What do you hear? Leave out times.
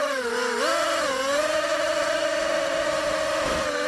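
FPV quadcopter's electric motors and propellers spinning up suddenly for takeoff.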